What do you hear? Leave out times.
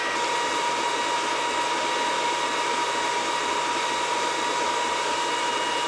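xTool D1 Pro 20W laser engraver running while engraving: the laser head's cooling fan whirrs with a steady whine.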